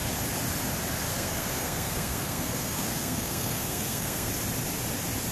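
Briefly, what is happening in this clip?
Floodwater from the overflowing Korana river rushing in a shallow sheet across grass and bare ground.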